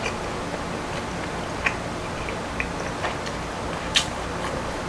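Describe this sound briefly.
Eating spicy maratang soup: close chewing and mouth sounds, with scattered sharp clicks of a metal spoon and tongs against the takeout bowl.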